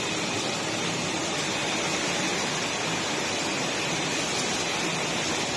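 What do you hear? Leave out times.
Shrink-wrapping packaging machine running at about 60 packs a minute: a loud, steady hiss with faint high whines under it and no distinct rhythm.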